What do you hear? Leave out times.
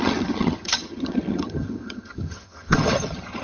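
Shotgun shots.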